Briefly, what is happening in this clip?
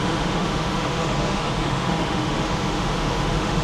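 Heavy rain falling steadily, an even unbroken hiss.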